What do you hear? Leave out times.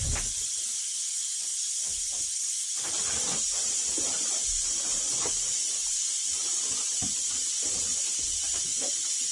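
A steady high hiss, with scattered faint knocks and rustles of household things and a woven blanket being handled.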